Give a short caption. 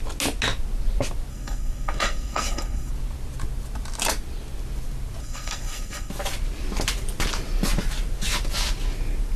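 Scattered light clicks, taps and rustles of hand-stamping tools being handled: a stamp press, clear acrylic stamps and an ink pad dabbed onto a stamp.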